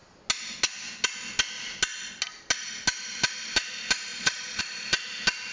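Hammer blows on a steel open-end wrench, about fifteen sharp strikes at roughly three a second, each with a metallic ring. They are trying to break loose a rust-seized part in a Chevrolet Corsa GSI 1.6 16v engine block, which does not give.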